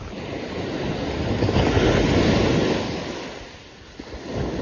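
Ocean surf breaking on a sandy beach: a wave swells and crashes about two seconds in, washes out and fades, and the next one starts to build near the end.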